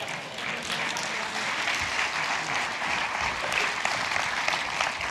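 Congregation applauding, a steady patter of many hands clapping that dies away at the end.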